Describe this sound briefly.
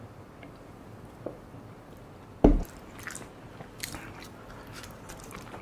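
Close-miked eating of spicy tteokbokki: chewing soft rice cakes and eating the thick red sauce from a spoon, with a steady run of small clicks and smacks.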